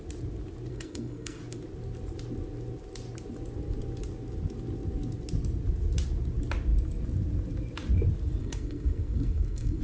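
Puffing on a Butz-Choquin briar tobacco pipe: scattered small clicks and pops from the lips and stem, a little busier in the second half.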